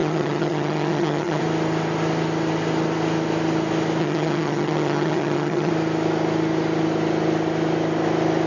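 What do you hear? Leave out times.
Tow boat's engine running steadily at towing speed, a constant unchanging drone, over an even rush of water from the wake and spray.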